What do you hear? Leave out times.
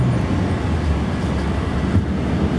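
A 1998 Gillig Phantom transit bus's Cummins M11E diesel engine heard from inside the cabin. It runs with a low rumble.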